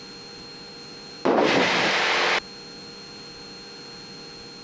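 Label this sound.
airplane engine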